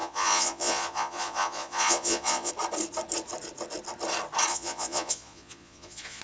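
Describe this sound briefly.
A metal token scratching the coating off a scratch-off lottery ticket.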